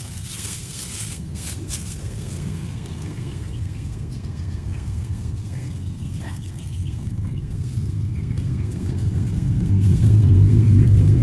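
Plastic bags crinkling as a knotted black bag is untied and a clear bag is pulled out, over a steady low rumble that grows louder about nine and a half seconds in.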